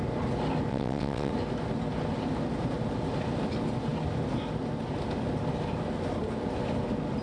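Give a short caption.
Steady drone of a rescue and standby vessel's engines, with storm wind and sea noise over it as the ship pitches through heavy waves.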